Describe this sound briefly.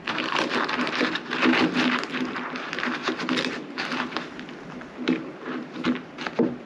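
Parchment paper crinkling and a table knife scraping soft goat cheese onto a crisp cracker.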